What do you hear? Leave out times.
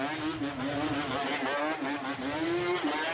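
Quad (ATV) engines revving amid a talking, shouting crowd.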